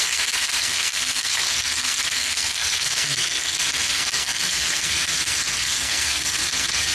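Halibut fillets frying in hot olive oil in a stainless steel skillet: a steady sizzle with fine crackling spatter.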